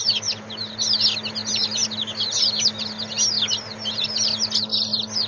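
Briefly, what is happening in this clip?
A flock of week-old chicks peeping constantly, many short, high, falling peeps overlapping without a break, over a steady low hum.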